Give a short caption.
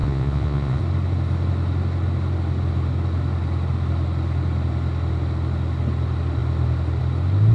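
Car engine idling at crawling speed.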